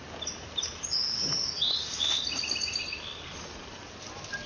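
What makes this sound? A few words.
bird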